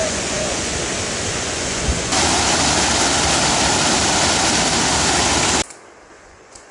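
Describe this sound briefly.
Cascading water of a rocky mountain stream, a steady rush.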